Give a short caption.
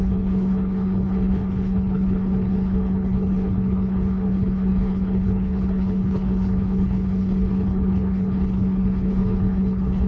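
Cabin noise of a CRJ-200 regional jet taxiing with its rear-mounted turbofans at idle: a steady drone with a low hum held at one pitch and a rumble underneath.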